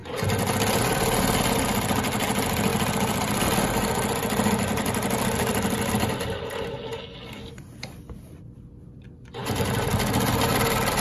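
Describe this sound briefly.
Innova 22-inch longarm quilting machine stitching a ruler-guided quarter-inch echo line through the quilt layers.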